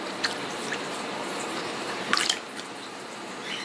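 Whey dripping and trickling back into a metal pot as a large mass of mozzarella curd is lifted out on a spoon, with one louder, sharper sound a little past halfway.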